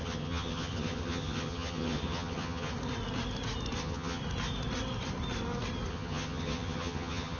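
Honeybee swarm buzzing steadily in an open plastic tote, with short hisses from a trigger spray bottle misting the bees with sugar water.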